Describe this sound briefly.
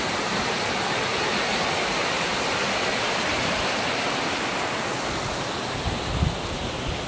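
Small snowmelt mountain stream and cascade rushing steadily over rocks.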